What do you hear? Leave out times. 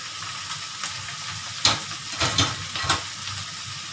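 Chopped capsicum and mixed vegetables sizzling in hot oil in a wok while a wooden spatula stirs them.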